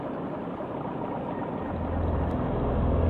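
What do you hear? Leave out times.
Steady rushing noise.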